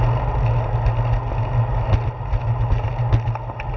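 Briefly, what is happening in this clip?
Steady rumble and rattle of a bicycle rolling along a concrete sidewalk, picked up by a GoPro camera mounted on the handlebars. Scattered sharp knocks mark the tyres crossing the joints in the concrete.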